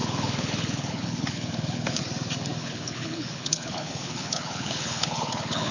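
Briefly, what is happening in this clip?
A low, steady motor hum, finely pulsed, with a few sharp clicks scattered through it.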